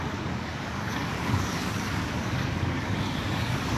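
Steady city street ambience: a low, even rumble of road traffic with no single vehicle standing out.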